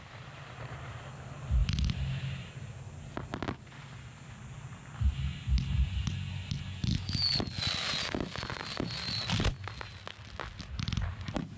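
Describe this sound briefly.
Professional 1.3G aerial firework shells being fired from mortar racks, heard from the firing line: a steady run of sharp bangs from shells lifting and bursting.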